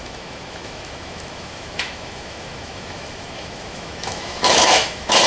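Steady hiss of rain outside. Near the end, two short loud bursts from a cordless impact driver tightening a bolt on the engine's air-cleaner base.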